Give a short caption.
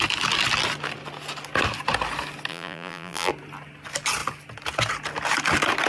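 Toy packaging being torn open and crinkled by hand, with a few sharp snaps in between.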